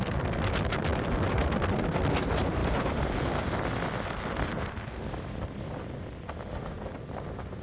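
Strong mountain wind buffeting the microphone in gusts, easing somewhat about four and a half seconds in.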